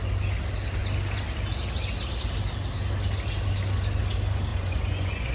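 Outdoor ambience: a bird sings a quick run of short, high chirping notes from about a half to three and a half seconds in, with fainter calls after, over a steady low rumble.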